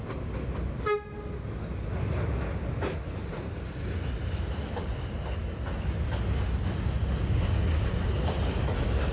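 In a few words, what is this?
subway train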